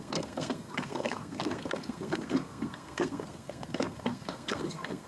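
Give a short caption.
Small waves slapping against a boat's hull.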